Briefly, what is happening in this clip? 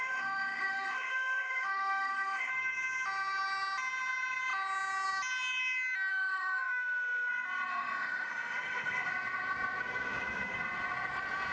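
Dutch ambulance two-tone siren alternating between a high and a low note, over traffic noise.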